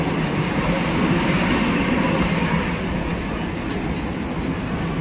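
Green Line Express passenger coaches rolling along the platform, a steady rumble of wheels on rail with a constant low hum underneath.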